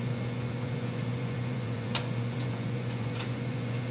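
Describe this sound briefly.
Steady electric motor hum with a constant low drone and higher overtones, with a few short metallic clicks and taps from hands working on parts inside a gas furnace's burner compartment.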